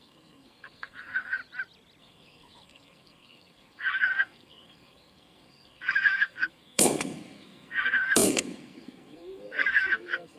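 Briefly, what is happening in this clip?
Geese honking: short calls repeated at uneven intervals.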